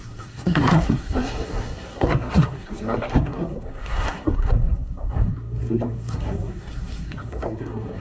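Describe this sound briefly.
Small boat rocking at sea, water slapping against the hull in irregular knocks and splashes over a low rumble.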